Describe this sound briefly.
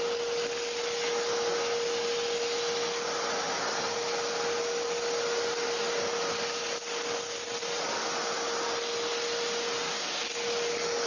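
Kärcher MV 3 (WD 3) wet-and-dry vacuum cleaner running steadily with a high hum and a rushing hiss as its hose sucks up debris from the floor.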